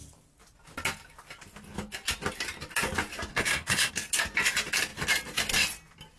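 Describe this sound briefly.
Homemade lever shear made from an old saw blade cutting thin sheet metal.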